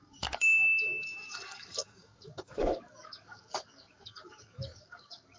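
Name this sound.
pressure cooker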